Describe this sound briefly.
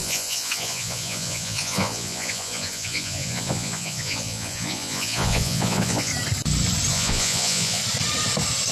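Water running from a tap into a sink, splashing steadily, with small clinks on top.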